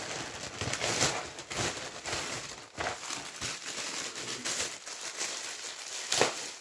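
Plastic courier mailer bag crinkling and rustling as it is handled and torn open by hand, in many short crackles, with a sharper one about six and a half seconds in.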